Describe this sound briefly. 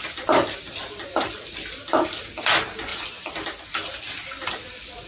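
Wooden spatula scraping and knocking against a metal kadai while stirring whole spices frying in oil, over a faint sizzle.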